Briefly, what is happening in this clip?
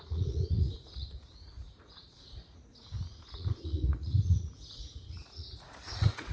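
Many small birds chirping on and on in a dense, quick chatter.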